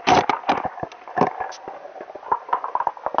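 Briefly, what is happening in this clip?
Plastic cups and containers being handled and set down in a cardboard box: a string of irregular light clicks and knocks with quieter rustling between them.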